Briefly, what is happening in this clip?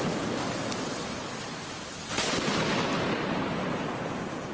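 Ars Pirotecnia Trueno Nanotrons firecrackers (0.7 g bangers) going off. There is a series of sharp bangs.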